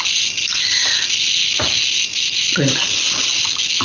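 A pause with a steady faint hiss, broken by a single sharp click a little under two seconds in, then one short spoken word near the end.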